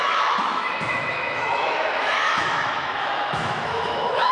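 Indoor volleyball rally: several echoing thuds of the ball being played, under shouted calls from players and onlookers. Near the end a loud, high-pitched cheer rises.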